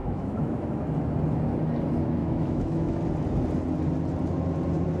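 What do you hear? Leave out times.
Steady engine hum and road rumble heard from inside a moving road vehicle, running evenly throughout.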